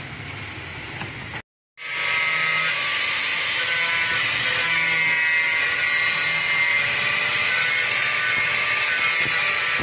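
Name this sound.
angle grinder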